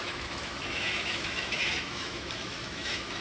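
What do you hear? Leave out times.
Motorised Lego trains running over plastic Lego track and switches, their wheels clicking and rattling over the rail joints in an uneven stream of small clicks.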